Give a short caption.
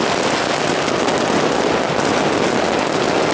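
Aerial fireworks and firecrackers going off continuously, a dense string of rapid crackles and pops.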